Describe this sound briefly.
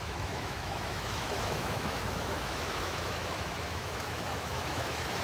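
Small sea waves breaking and washing up a sandy beach: a steady wash of surf that swells slightly louder now and then.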